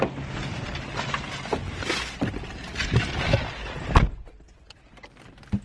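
Knocks and shuffling as someone climbs into a car, then a car door shuts with a solid thump about two-thirds of the way through. The outdoor background noise drops away after it, and a couple more thumps follow inside the car.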